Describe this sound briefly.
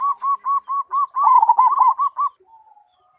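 Local zebra dove (perkutut) cooing: repeated phrases of rapid staccato notes at a steady pitch, each phrase ending in lower, louder notes, with short pauses between phrases.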